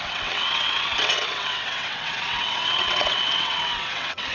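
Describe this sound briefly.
Electric hand mixer running, its beaters churning mashed purple sweet potato in a glass bowl.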